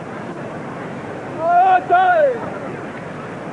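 Steady murmur of a large street crowd, with a man's loud shouted call of two drawn-out syllables about two seconds in: a capataz calling a command to the costaleros beneath the float before it is lifted.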